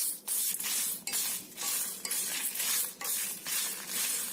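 Chana dal, urad dal, coriander seeds and dried red chillies being stirred with a spatula while they dry-roast in a kadai. The dry seeds and lentils rattle and scrape against the pan in faint, even strokes, about two a second.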